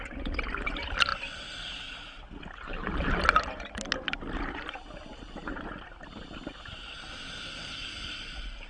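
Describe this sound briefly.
Scuba diver breathing through a regulator underwater.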